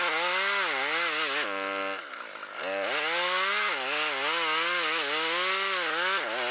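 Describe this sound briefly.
Husqvarna T540 XP top-handle two-stroke chainsaw revving in repeated long bursts, dropping briefly toward idle between them. Within each burst the engine pitch sags and recovers as the chain cuts into the maple trunk.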